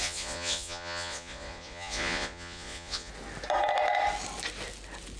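Kitchen handling sounds from canned mandarin segments draining in a sieve: juice dripping, small clicks and knocks, and one brief louder sound about four seconds in.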